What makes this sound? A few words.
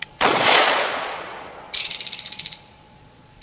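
pistol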